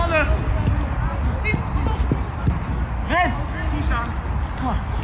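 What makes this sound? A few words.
football match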